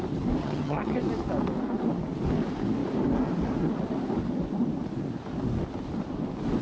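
Wind buffeting a helmet or selfie-stick action camera's microphone while snowboarding downhill: a steady, loud, low rumble.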